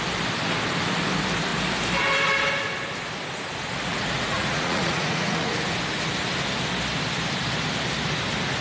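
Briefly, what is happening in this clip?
Steady hiss of heavy rain and traffic on a wet road.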